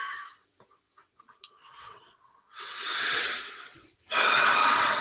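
A man breathing out in two long, heavy sighs, the second louder and fading away, after a short vocal sound at the start.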